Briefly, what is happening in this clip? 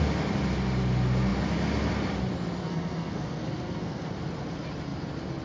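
A 1999 NovaBus RTS transit bus's Cummins ISC inline-six turbodiesel, heard from on board, idling steadily.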